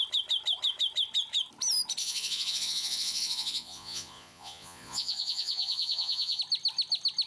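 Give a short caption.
White-rumped shama giving its rattling 'kretekan' calls.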